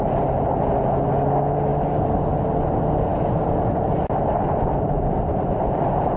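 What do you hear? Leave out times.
Motorcycle cruising at highway speed, heard from the rider's helmet camera: a steady engine drone under heavy wind and road rush.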